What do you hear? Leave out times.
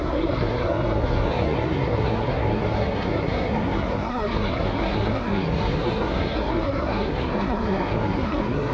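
Yamaha Ténéré 700's parallel-twin engine running under way.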